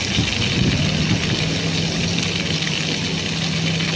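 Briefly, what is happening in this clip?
Ground-level splash fountain jets spraying and falling back onto wet paving, a steady hiss of water, over a steady low hum.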